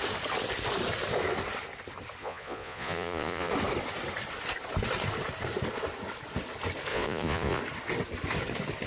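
Live fish thrashing and splashing in shallow water held in a tarp, with irregular splashes and slaps.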